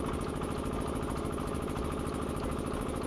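1925 Kromhout M2 tractor's vertical single-cylinder engine running steadily, with an even, rapid pulse.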